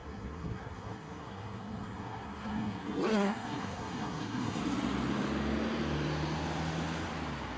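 A car passing close by at a junction, its engine hum and tyre noise rising and fading over road traffic. A brief loud noise about three seconds in is the loudest moment.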